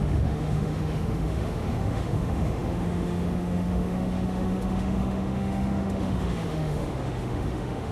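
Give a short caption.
Car driving through floodwater: a steady rush of water spray and tyre noise.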